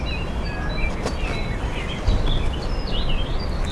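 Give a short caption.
Small birds chirping and twittering, short rising and falling calls on and off, over a low steady rumble of background noise.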